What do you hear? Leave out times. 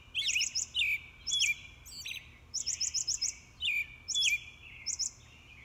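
A chorus of high chirping animal calls.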